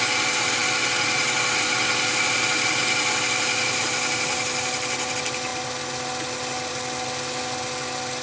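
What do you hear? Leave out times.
Chinese mini lathe running at about 690 rpm, a steady machine whine with several held tones. A carbide insert is turning a long taper on mild steel, fed by a motor-driven compound slide.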